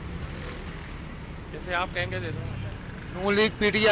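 Steady low rumble of street traffic and running vehicle engines, with a deeper engine hum for a moment about halfway through.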